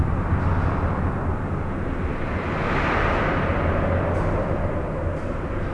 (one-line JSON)
{"title": "Namur, Belgique - The viaduct", "date": "2016-04-19 07:15:00", "description": "This viaduct is one of the more important road equipment in all Belgium. It's an enormous metallic viaduct on an highway crossing the Mass / Meuse river. All internal structure is hollowed.\nThis recording is made inside the box girder bridge. Trucks make everything terribly vibrate, and all duckboard is slowly jumping. It makes this parasite bling-bling sound, but that's normal, as it's a segmental bridge. Swings are huge !", "latitude": "50.47", "longitude": "4.92", "altitude": "73", "timezone": "Europe/Brussels"}